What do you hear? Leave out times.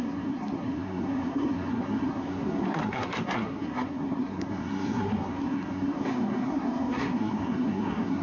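Hyundai 215L crawler excavator's diesel engine running steadily under digging load.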